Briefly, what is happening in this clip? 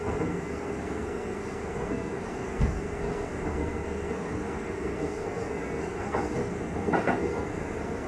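Kintetsu 2800 series electric train (motor car Mo 2813) running on the rails.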